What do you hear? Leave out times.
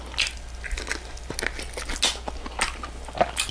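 Chewing and biting into chicken close to the microphone.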